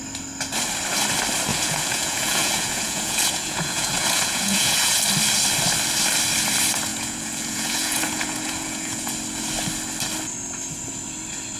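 Leaves rustling with scattered twig snaps, a young gorilla feeding in the foliage: a hissing rustle that builds after the first second and dies away about ten seconds in.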